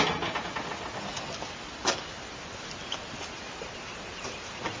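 A sharp knock, then rattling and clicks as a replacement RV door window is handled and held up to the door's window opening, with another click about two seconds in and a few light ones near the end.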